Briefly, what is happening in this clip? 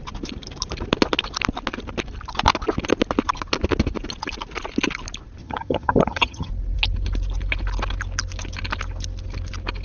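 Close-miked eating sounds played fast: a spoon working through chocolate cake soaked in melted chocolate ice cream in a glass bowl, with rapid scraping, slurping and chewing running together, dense and loud.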